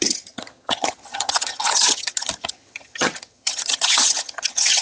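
Foil wrapper of a hockey card pack being torn open and crumpled by hand: irregular crinkling and tearing.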